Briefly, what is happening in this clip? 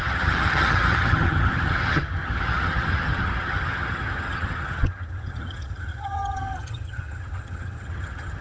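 Wind rushing over a helmet-mounted camera's microphone with a heavy rumble from a mountain bike rolling fast over a rough dirt trail.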